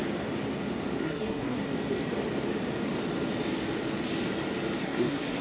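Steady drone of air-conditioning and ventilation fans, unbroken and even.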